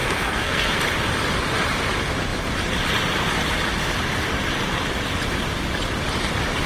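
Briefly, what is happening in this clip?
Small lake waves lapping and washing over a pebble shore.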